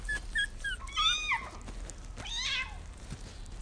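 Newborn kittens and a puppy crying while they suckle: a few short, high squeaks, then two longer squealing cries, the first about a second in and falling in pitch, the second a little past halfway.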